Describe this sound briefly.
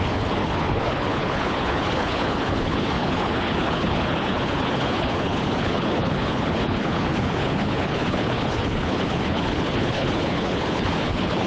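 Steady ocean surf and wind with wind noise on the microphone.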